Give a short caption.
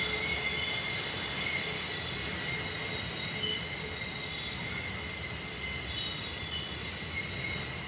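Double-stack intermodal freight train of well cars rolling through a sharp curve, its wheel flanges squealing in several steady high tones over the low rumble of the cars.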